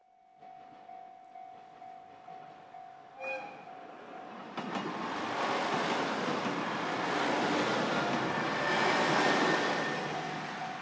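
Japanese level-crossing bell ringing in a steady repeated beat. About three and a half seconds in there is a short train horn blast, then a passenger train rumbles across the crossing, loudest near the end, with the bell still ringing.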